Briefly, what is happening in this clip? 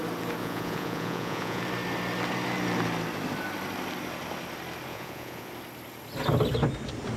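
An old car's engine running as the car drives up on a dirt road.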